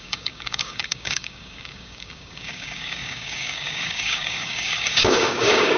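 Metallic clicks as a key is fitted to a hand-operated electric blasting machine, then a building whir as it is turned, then a single sharp explosion about five seconds in, followed by a rolling echo: the blasting charge firing.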